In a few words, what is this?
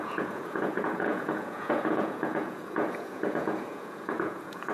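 fireworks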